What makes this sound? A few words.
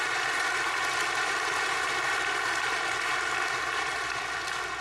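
applause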